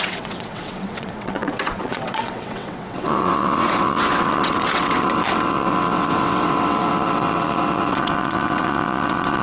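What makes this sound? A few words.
vacuum sealer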